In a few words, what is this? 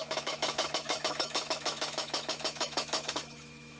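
car lift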